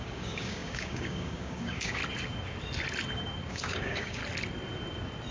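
Footsteps sloshing through shallow floodwater and waterlogged, leaf-strewn ground, about one step a second. A faint steady high tone runs beneath them.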